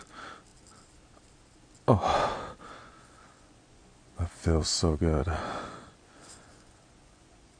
Sound effects > Other
Deep voice man masturbates
Deep voice man touches himself until he orgasms.